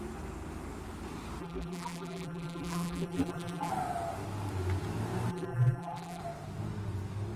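Road traffic: motor vehicles' engines running and passing, growing steadily louder through the first half and loudest about five and a half seconds in.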